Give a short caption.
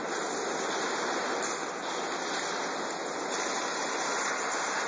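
Concrete spun pile cage welding machine at work: a steady, even hissing noise of the welding and machinery.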